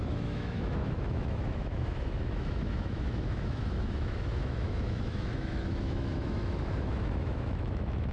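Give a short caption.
BMW F900XR's parallel-twin engine running under way. The engine note rises and falls several times over a continuous, loud mechanical and wind noise.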